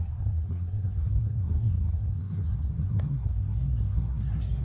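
A single faint click about three seconds in: a putter striking a golf ball on a long putt. A steady low rumble runs underneath.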